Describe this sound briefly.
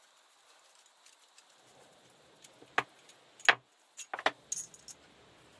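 Small steel pieces of a brake piston puller kit clinking and rattling as they are picked out, handled and fitted together. The clicks are irregular.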